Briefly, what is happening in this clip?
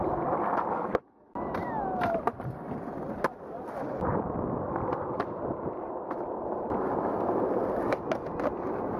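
Skateboard wheels rolling, broken by repeated sharp clacks of the board striking the ground.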